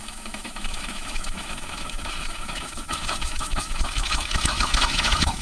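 A person sipping and slurping hot coffee: a continuous crackly sucking sound full of small clicks, busiest in the last few seconds.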